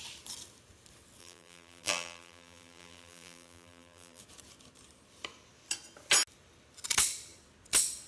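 Knife cutting the head and tail off a red snapper: sharp knocks of the blade, one about one and a half seconds in and a quick cluster of four in the second half.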